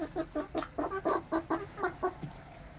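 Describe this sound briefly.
Domestic chickens clucking while they feed.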